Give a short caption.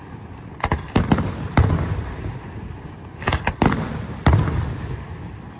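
Professional aerial fireworks display: a continuous series of sharp shell bursts and bangs.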